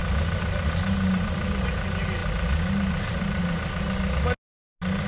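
Off-road vehicle engine running steadily at low speed, a low rumble. The sound cuts out completely for about half a second near the end.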